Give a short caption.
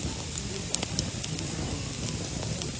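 Wood fire crackling in a small folding steel fire grill: sharp, irregular pops.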